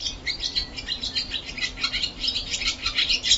Sound effects > Animals
250427-15h57 Gergueil Bird
Subject : A bird in Gergueil Date YMD : 2025 04 27 15h57 Location : Gergueil France. Hardware : Zoom H5 stock XY capsule. Weather : Processing : Trimmed and Normalized in Audacity.
2025, Ambience, April, bird, Gergueil, H5, Outdoor, Rural, Spring, Village, XY, Zoom